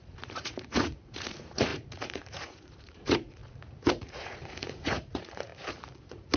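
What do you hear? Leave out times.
A large mass of thick grey slime squished and pressed by hands.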